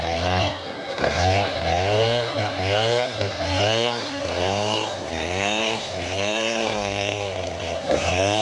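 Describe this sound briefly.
Two-stroke chainsaw under load, ripping lengthwise through a large log.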